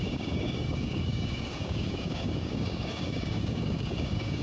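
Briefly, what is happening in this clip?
The six turbofan engines of an Antonov An-225 Mriya running on the ground: a loud, steady jet noise with several high whining tones.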